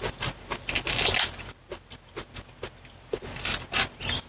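Chopsticks clicking and scraping against a metal wok and the crab shells inside it: scattered light taps, with a louder cluster of clicks a little over a second in.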